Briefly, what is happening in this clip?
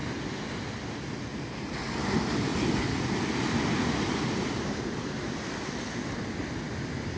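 Sea waves breaking and washing over shoreline rocks.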